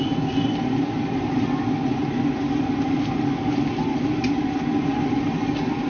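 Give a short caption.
Steady mechanical drone like an idling engine.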